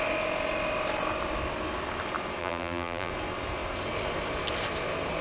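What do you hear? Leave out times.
Vehicle-mounted air compressor running steadily, pumping air through a coiled hose into a truck tire.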